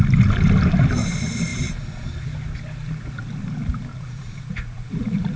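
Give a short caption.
Scuba divers' exhaled breath bubbling out of their regulators, heard underwater.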